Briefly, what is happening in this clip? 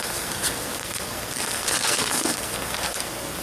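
Scattered crinkles and crunches as a wet plastic bag is handled and boots shift on crusty snow and ice.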